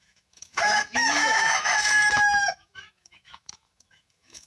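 A rooster crowing once: a call of about two seconds that ends on a long held note and stops abruptly. A few faint clicks follow.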